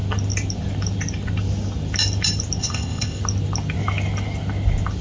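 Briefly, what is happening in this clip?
Domestic cat eating wet cat food from a plate: soft, wet chewing and smacking with many small clicks.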